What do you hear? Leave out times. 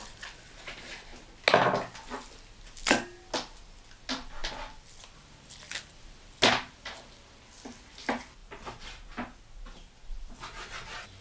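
Knife cutting raw meat into chunks on a wooden cutting board: irregular knocks of the blade against the board, a few of them sharply louder.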